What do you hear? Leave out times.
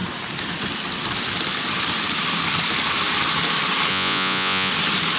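KATO N-gauge 117 series model train running on the layout track: a steady rolling hiss of small wheels on rail.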